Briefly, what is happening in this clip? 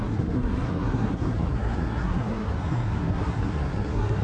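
Steady wind rumble on the microphone of a GoPro mounted on a moving Kia Cerato, over continuous tyre and road noise.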